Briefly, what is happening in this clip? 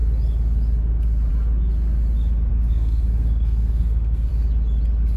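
Steady low rumble, with small birds chirping faintly now and then.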